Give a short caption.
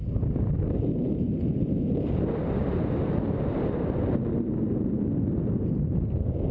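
Wind buffeting a GoPro camera's microphone while the skydiver descends under an open parachute.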